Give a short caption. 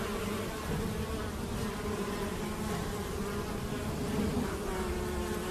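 Many bees foraging on corn tassels, buzzing in a continuous hum whose pitch wavers up and down as individual bees pass close.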